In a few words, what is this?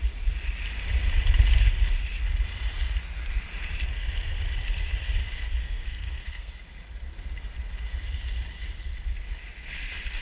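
wind noise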